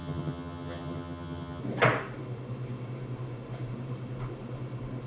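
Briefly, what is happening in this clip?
Sharp knocks and clatters of things being handled at a kitchen counter, such as a cupboard door or dishes, over a steady low hum.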